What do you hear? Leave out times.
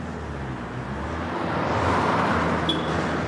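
Road traffic: cars passing by one after another, each rising and fading away.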